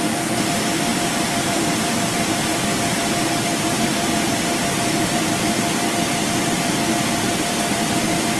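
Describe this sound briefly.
Steady cabin drone of a Boeing 777-300ER in flight, heard from inside the passenger cabin: the GE90 jet engines and the airflow along the fuselage, a constant low rushing noise with a faint steady hum above it.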